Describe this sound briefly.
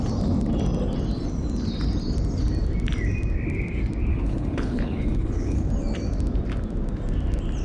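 Small birds chirping and calling on and off over a steady low outdoor rumble.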